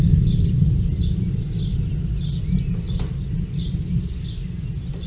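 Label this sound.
bird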